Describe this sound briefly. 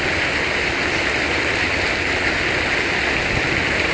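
A steady, even hiss with a few faint, sharp ticks over it.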